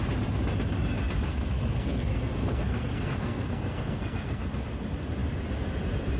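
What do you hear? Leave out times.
Double-stack container cars of a BNSF freight train rolling past steadily, their steel wheels running on the rails.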